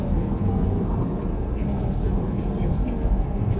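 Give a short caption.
Steady low rumble of a car's engine and tyres on a snow-covered road, heard from inside the cabin while driving.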